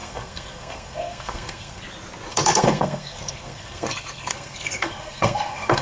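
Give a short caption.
Amplifier board with an aluminium heatsink being handled and lifted out of a speaker cabinet.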